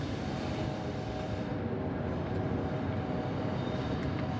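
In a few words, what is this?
train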